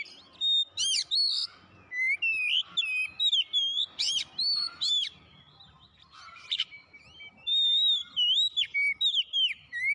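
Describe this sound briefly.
Oriental magpie-robin singing: a run of loud, varied whistled phrases with quick rising and falling glides, delivered in bursts broken by short pauses.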